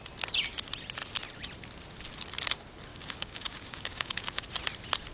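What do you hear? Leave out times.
Cape ground squirrel gnawing and crunching a seed held in its forepaws: rapid, dry crackles and clicks.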